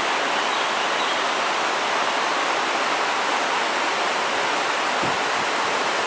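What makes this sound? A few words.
rushing noise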